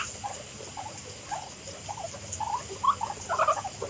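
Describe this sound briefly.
A crowd of guinea pigs squeaking and chattering over one another: a steady jumble of short, overlapping squeaks.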